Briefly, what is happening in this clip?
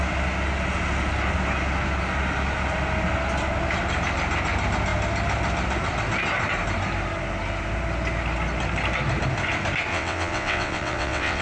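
Caterpillar hydraulic excavator's diesel engine running under load as it dumps, digs and swings.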